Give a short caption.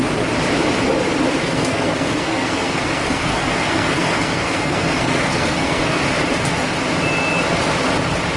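Taiwan Railways DR2700 series diesel multiple unit under way, heard from on board: the steady running of its diesel engine mixed with wheel-on-rail noise.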